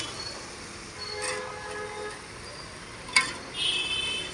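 Street traffic noise with short vehicle horn toots: one about one and a half seconds in and a higher-pitched one near the end. A sharp click comes just before the second toot.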